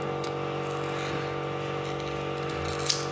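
Scissors cutting a soft thermal pad sheet, with a couple of faint snips near the end, over a steady low electrical hum.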